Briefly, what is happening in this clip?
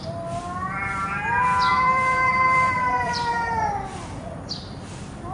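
Domestic cats in a standoff yowling: a series of long, drawn-out wavering howls, about five in a row, rising and falling in pitch, the warning caterwaul of two cats facing off.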